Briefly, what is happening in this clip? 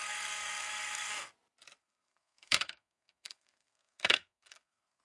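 Lego Technic electric motors driving the bridges' plastic gear trains.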